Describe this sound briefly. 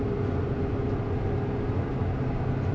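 Deutz Fahr 8280 tractor engine running steadily, heard across several shots. A thin steady whine sits over the low engine sound in the first stretch.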